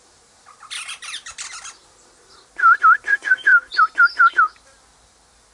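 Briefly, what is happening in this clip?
Eastern rosella calling.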